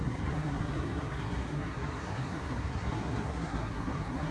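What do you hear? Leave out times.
Road traffic.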